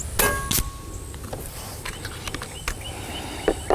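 Daystate Pulsar .25 pre-charged air rifle being fired: a sharp report with a brief metallic ring, followed less than half a second later by a second sharp crack. Two fainter clicks come near the end.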